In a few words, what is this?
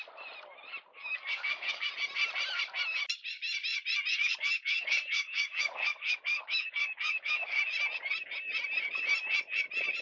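peregrine falcon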